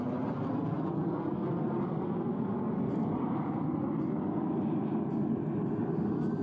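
Jet engine noise from a pair of Mirage 2000 fighter jets flying past and moving away, a steady, loud rumbling rush that holds without a break.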